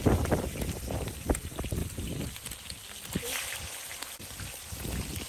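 Chicken wings frying in hot oil in a large steel pan: a steady sizzle with crackles and pops, thickest in the first half.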